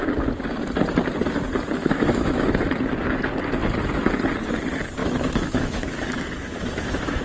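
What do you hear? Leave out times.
Mountain bike riding fast down a rocky dirt singletrack: a continuous rumble and crackle of tyres over gravel and stones, with rattle from the bike, occasional knocks over bumps, and wind buffeting the rider's camera microphone.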